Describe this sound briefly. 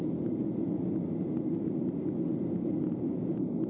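Steady cabin noise of a Boeing 737-800 in flight, heard from a window seat: its CFM56-7B turbofans and the rush of air over the fuselage blend into an even, dense low rumble.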